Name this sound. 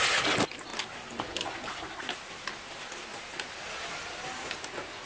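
running water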